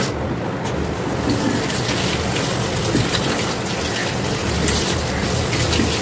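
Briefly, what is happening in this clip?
Tap water running and splashing into a kitchen sink as tomatoes are rinsed in a plastic basket.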